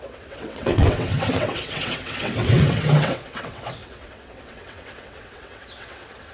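Flour being sifted by hand: a round sieve shaken over an enamel basin, making a soft rustling patter that starts with a knock about half a second in and lasts about two and a half seconds.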